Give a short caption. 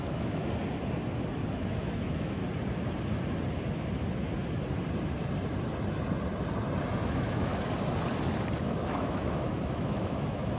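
Ocean surf washing onto a sandy beach: a steady rushing noise of waves.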